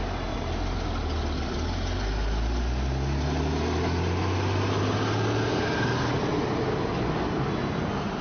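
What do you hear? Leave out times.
Road traffic passing on a city street.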